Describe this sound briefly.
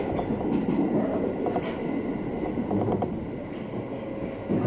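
JR East 701 series electric train running at speed, heard from inside the car: a continuous rumble of wheels on rails, with scattered clicks over the rail joints.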